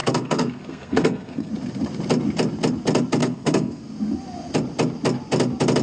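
Tippmann paintball marker firing in short bursts of sharp pops, with a fast, even string of shots near the end, over a steady low hum.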